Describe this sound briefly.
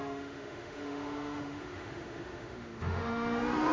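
Porsche 918 Spyder's 4.6-litre V8 revving hard under acceleration, its note climbing through the gears with several upshifts.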